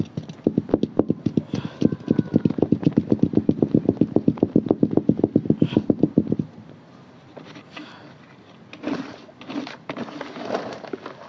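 Hands firmly patting and tamping down potting soil around a freshly transplanted plant's base in a pot: a quick, even run of dull thumps, about seven a second, stopping about six and a half seconds in, followed by a few softer rustles and scrapes of soil being pressed.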